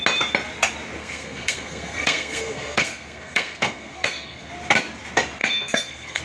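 Butcher's knife chopping beef on a wooden stump block: sharp, uneven chops about two a second, some with a short metallic ring.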